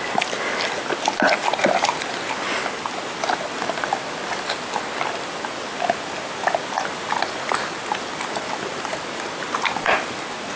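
Bluetick coonhound chewing, with scattered small mouth clicks and two louder clicks, one about a second in and one near the end.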